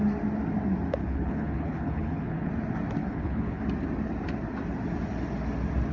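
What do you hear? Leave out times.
Steady low background rumble.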